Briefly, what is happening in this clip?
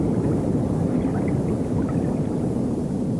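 Steady low underwater rumble, a dull wash of water noise.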